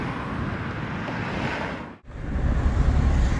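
Road traffic: a steady rushing of cars driving past on a city road. About two seconds in it cuts suddenly to the deeper rumble of a car heard from inside its cabin while driving.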